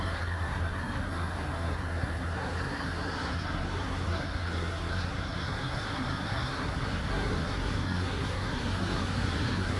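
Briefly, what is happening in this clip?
Parkzone Sport Cub RC plane's electric motor and propeller running, heard from a camera on the plane, with air rushing past.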